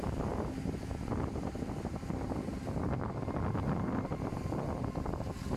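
Sea surf washing over and between rocks on a stony shore, a steady churning wash with most of its weight low.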